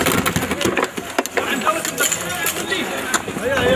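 Several men's voices shouting and calling over one another outdoors, with scattered sharp knocks or cracks, most of them in the first second and a half.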